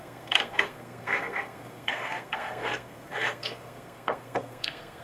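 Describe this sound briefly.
Small metal air-rifle parts being handled on a desk.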